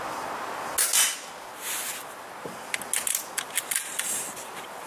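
Brocock Compatto PCP air rifle firing once about a second in, a sharp report with a quick second crack and short ring after it. About two seconds later comes a quick run of sharp metallic clicks as the sidelever is worked to cock it for the next shot.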